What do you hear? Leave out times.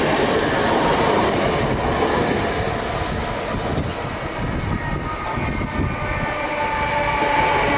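Electrostar electric multiple unit on the move.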